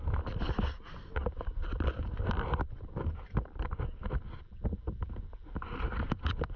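Wind rumbling on the microphone and water against the hulls of two small boats lying side by side at sea, with many short knocks and clicks scattered throughout.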